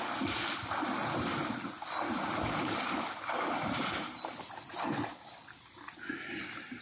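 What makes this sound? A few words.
water splashing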